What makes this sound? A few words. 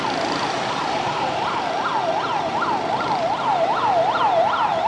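ambulance siren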